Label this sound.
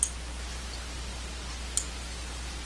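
computer mouse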